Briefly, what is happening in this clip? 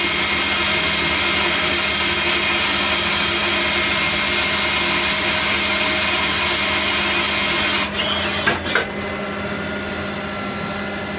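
Citizen K12E VIIP Swiss-type CNC lathe running through a machining cycle. A steady hum with a few clicks.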